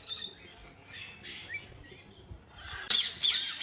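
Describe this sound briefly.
Many aviary birds chirping and squawking.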